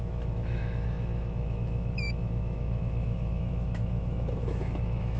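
A 3-ton Trane R-410A air-conditioning condenser is running with a steady low hum from its compressor and fan. A brief high chirp comes about two seconds in.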